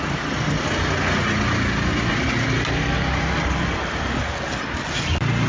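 Steady street traffic rumble from passing vehicles, swelling about a second in, with a single sharp click about halfway through.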